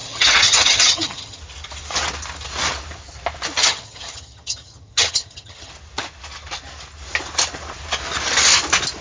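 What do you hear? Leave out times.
Folding camping cot with a fabric bed and metal frame being unfolded and assembled.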